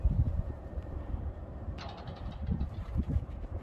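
Wind buffeting the microphone in uneven low gusts, with a sharp knock about two seconds in and another at the very end.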